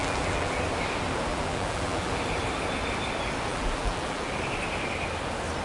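Outdoor garden ambience: a steady background hiss with a few faint, short, high chirping calls, and a couple of soft taps about three and a half seconds in.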